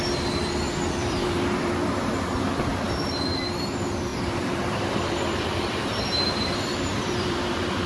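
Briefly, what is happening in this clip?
Ryko R7B rollover car wash machine running.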